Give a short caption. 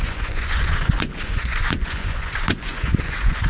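A rifle fired repeatedly by one shooter.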